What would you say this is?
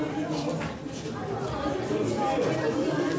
Soundscapes > Other
children at school in Tunisia coutriside
Children voices in a semi reverberated accoustic. Morning time, before the lesson. Arabic and some french words, girls and boys Children between 5 and 12 and some adult voices. Foot steps on dusty concret floor.
children, school, playground, courtyard, class, field-recording, kindergarten, countryside, Tunisie, kids, El-Kef, Tunisia, school-yard